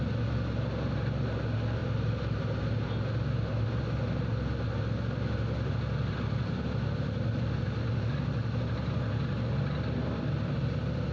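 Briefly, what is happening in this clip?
Truck engine running steadily while driving, heard from inside the cab, its note shifting a little now and then with road speed.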